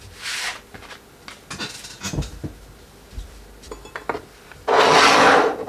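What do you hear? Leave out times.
Handling noises at a wooden desk.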